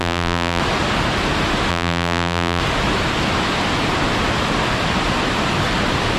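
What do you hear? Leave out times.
Waterfall's rushing water, a steady, even hiss of falling and churning water that doesn't change.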